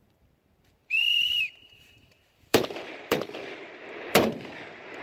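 A short, high whistle blast, then three rifle shots from the prone firing line, the second about half a second after the first and the third a second later, each trailing off in a rolling echo.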